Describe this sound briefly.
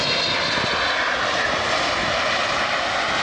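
Boeing 777-300ER's two GE90 turbofans running at high power in reverse thrust just after touchdown: a steady, loud rush of jet noise with faint high whining tones, braking the airliner on its landing roll.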